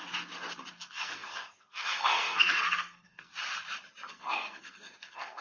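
A hand tool scraping over the clay of a peacock sculpture in a series of about five strokes, the first ones longer and the last few short.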